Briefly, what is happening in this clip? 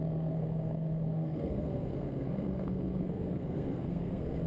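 Renault Clio 172 Cup's 2.0-litre four-cylinder engine running hard at a steady pitch, loud inside the cabin over road and tyre noise.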